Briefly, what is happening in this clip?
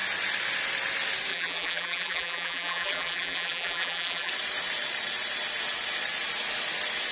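A band sawmill's blade cutting along a dry teak log: a steady, even hissing saw noise with no breaks.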